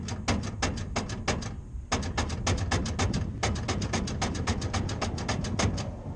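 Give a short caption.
The International KB-3 truck's engine being cranked on its starter in three long bouts without settling into a run: an even, rapid chugging of compression strokes over a steady starter hum.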